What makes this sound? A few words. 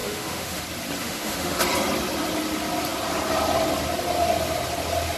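vehicle engine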